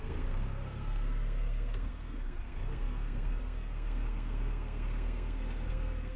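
Farm tractor's diesel engine running steadily, with a deep rumble.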